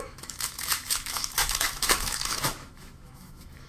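Crinkling and rustling of a foil trading-card pack and cards being handled for about two and a half seconds, then fainter handling.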